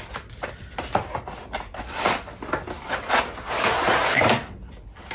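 Board game contents being handled: cards, card sheets and packets rubbing and rustling, with scattered light taps and knocks.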